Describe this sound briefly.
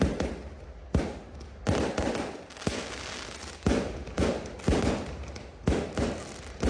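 Fireworks display.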